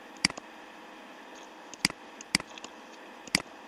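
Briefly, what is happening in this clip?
Computer mouse button clicking: six or seven single sharp clicks, spaced unevenly.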